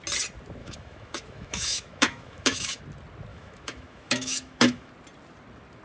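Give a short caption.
Metal utensil scraping and clinking against a steel paella pan while stirring, in irregular strokes.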